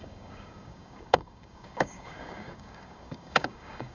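Plastic interior mirror trim cover on a Chevrolet Cruze front door being pried off by hand: about four sharp clicks as its retaining clips snap loose.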